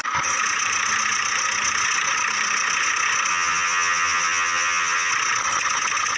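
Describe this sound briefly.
Truck engine sound running steadily.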